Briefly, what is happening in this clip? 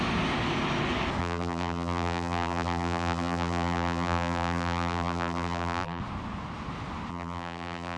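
Motorway traffic passing at speed, trucks and cars: steady tyre noise with the low drone of a lorry's engine in stretches.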